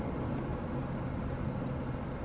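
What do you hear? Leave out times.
Steady road and engine noise inside the cabin of a moving car: an even low rumble with a faint hum.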